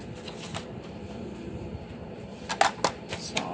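Cardstock rustling and sliding across a cutting mat as it is handled, then a couple of sharp plastic clacks about three seconds in as a paper trimmer is set down on the mat.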